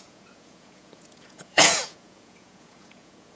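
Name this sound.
person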